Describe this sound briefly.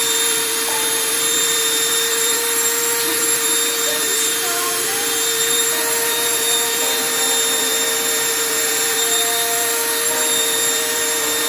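Small handheld rotary tool with a diamond drill bit running steadily while drilling through a piece of sea glass. A constant motor whine with a grinding hiss.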